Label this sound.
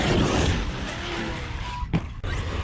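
RC truck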